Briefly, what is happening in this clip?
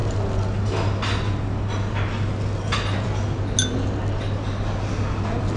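Porcelain lids and small serving dishes clinking now and then as lids are lifted and set down and food is picked up with tongs. A steady low hum and room noise run underneath.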